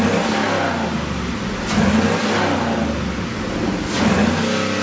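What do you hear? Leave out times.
A 5.3-litre LS V8 in a 1988 Chevrolet Caprice, running through modified truck headers, an H-pipe and Thrush Turbo mufflers, revved from idle several times. It gets louder with each blip of the throttle and drops back in between.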